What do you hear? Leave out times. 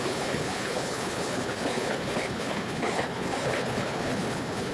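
Steam-hauled passenger train running along the line behind GWR Hall class 4-6-0 No. 6988 Swithland Hall: a steady rushing noise, with the carriage wheels clicking over the rail joints.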